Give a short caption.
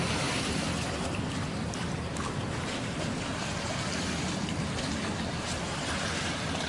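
Wind and choppy river water: a steady rushing noise that swells in several brief gusts, over a low steady hum.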